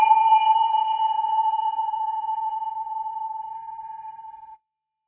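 A single bell-like ding struck about a third of half a second in, ringing at one steady pitch and fading over nearly five seconds before it cuts off abruptly.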